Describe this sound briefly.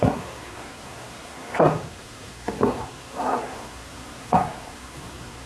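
Cardboard retail box of a Samsung Galaxy A51 phone being handled and opened: scattered short knocks and scrapes, about eight in all, as the lid comes off and the box is set down and held on the table.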